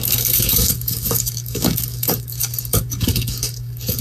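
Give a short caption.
Costume jewelry being handled and set down: beads and small metal pieces clicking and clinking in irregular light taps.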